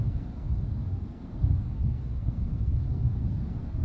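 Low, fluctuating rumble of wind, heavy in the bass with little above it.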